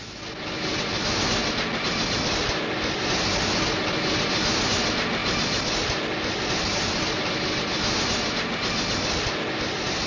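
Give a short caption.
Column-mounted electric rock drill boring into a bituminous shale face.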